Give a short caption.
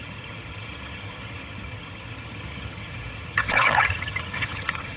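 Waves washing over a flat sandy shore, heard faint and muffled through a GoPro Hero2's waterproof housing sitting in the wash.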